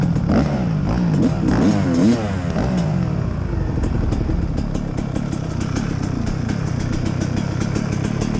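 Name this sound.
dirt bike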